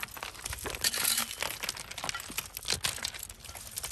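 Small metal hand rake scraping through loose broken rock, the stones clattering and clicking against each other and the tines in a rapid, irregular stream.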